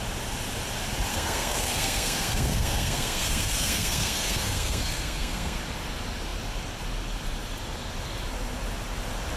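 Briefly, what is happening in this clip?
City traffic on rain-wet streets: car tyres hissing on the wet road, swelling several times as cars pass.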